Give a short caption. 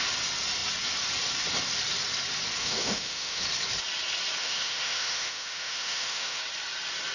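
Food dropped into a hot frying pan, starting a loud sizzle at once that runs on steadily while the pan is shaken and tossed over the gas flame. A few light knocks of the pan come through.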